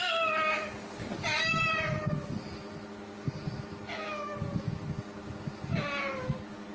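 Four cat-like meows, each falling in pitch, the first two loudest: a sulphur-crested cockatoo mimicking a cat's meow in an exchange with cats.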